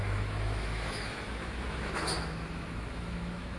Sec., Yuanshan Rd., Yuanshan Township - Traffic Sound
Traffic Sound, At the roadside, In front of the convenience store
Sony PCM D50+ Soundman OKM II
25 July 2014, 13:13